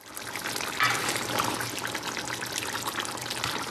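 Chicken simmering in thick sauce in a stainless steel pan while a black cooking spoon stirs it. The spoon gives a sharp clack against the pan about half a second in and a softer knock near the end.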